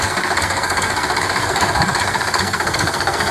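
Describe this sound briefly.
Diesel engine of a Powertrac tractor running steadily, with a rapid knocking beat, as it works a front loader.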